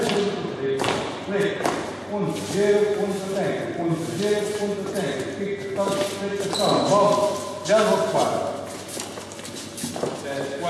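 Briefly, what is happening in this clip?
Voices talking indistinctly in an echoing hall, with dance shoes stepping and stamping on the hard floor.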